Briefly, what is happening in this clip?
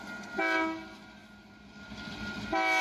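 Diesel freight locomotive's horn sounding the grade-crossing signal: long, long, short, long. The crossing bell dings steadily underneath. After the last blast the train rolls through the crossing with a continuous rumble and clatter of freight car wheels over the rails.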